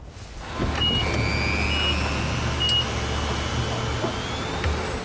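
A car running at low speed, with three short high beeps about a second apart and a faint rising whine. The car's sound stops about five seconds in.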